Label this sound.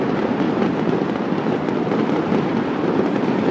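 fireworks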